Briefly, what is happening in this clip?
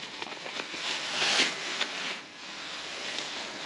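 Nylon-shelled insulated quilt being pulled out of its stuff sack and shaken loose.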